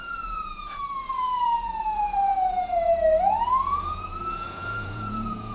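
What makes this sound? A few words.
siren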